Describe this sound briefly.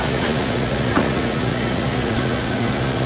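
Industrial microwave tempering system running.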